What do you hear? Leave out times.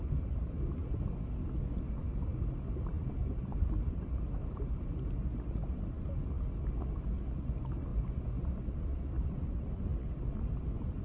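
Underwater ambience: a steady, deep, muffled rumble of water with faint scattered ticks and crackles above it.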